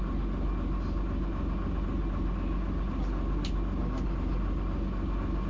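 Fishing boat's engine running steadily at low revs while the net is hauled aboard, with a few light clicks about three and a half seconds in.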